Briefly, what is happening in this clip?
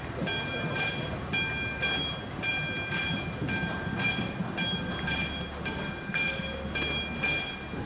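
Level-crossing warning bell ringing in a fast, even beat, over the low rumble of a TGV trainset rolling across the crossing.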